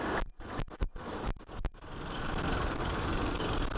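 Loud, continuous rumbling road noise from a two-wheeler riding slowly along a narrow lane, cutting out sharply for moments several times in the first two seconds.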